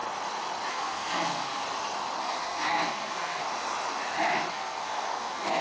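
Steam locomotive working toward the listener, its exhaust chuffing slowly, about one beat every second and a half, over a steady hiss.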